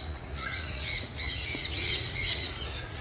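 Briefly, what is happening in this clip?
Many birds squawking and chirping together, a dense, continuous chatter of short high calls.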